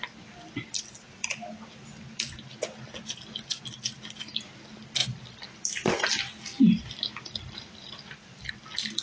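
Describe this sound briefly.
Eating sounds from a person eating rice with a fork: wet chewing and mouth clicks, with the occasional fork tap on the food container.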